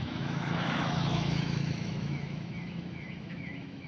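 Outdoor ambience: a vehicle's engine hum and road noise that swells and then fades away, with a bird giving a short chirp repeated about two or three times a second in the second half.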